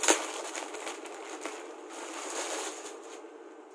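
Packaging being opened and rustled by hand, with a sharp snap about a third of a second in; the rustling dies down near the end as the clothes come out.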